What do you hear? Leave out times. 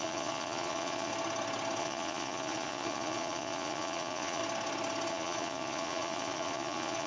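Film projector running steadily: a fast, even mechanical clatter with a constant tone.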